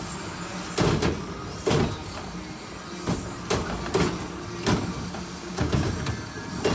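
Front-loading garbage truck's Curotto-Can cart arm grabbing, tipping and setting down plastic wheeled carts. Sharp bangs of carts and lids come about once a second over the steady running of the truck's engine and hydraulics.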